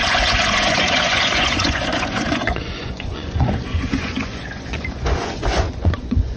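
Maple sap poured from a plastic sap bucket through a funnel into a plastic water jug: a steady gush of liquid that stops about two and a half seconds in. A few light knocks follow.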